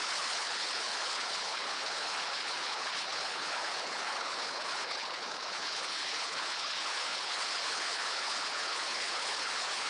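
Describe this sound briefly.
Loud, steady rushing of wind over a helmet camera's microphone at motorway speed.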